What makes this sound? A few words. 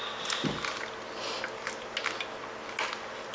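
camera handling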